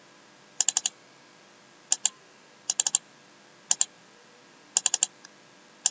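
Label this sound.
computer mouse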